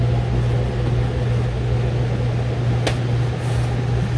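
Ninja Foodi multicooker running while it preheats on bake/roast at 390 °F: a steady low hum from its fan and heater, the sound its owner calls the machine's farting. One sharp click comes about three seconds in.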